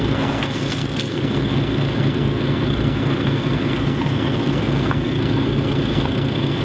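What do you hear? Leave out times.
Engine of a water pump running steadily at constant speed while it fills the dam tube through hoses.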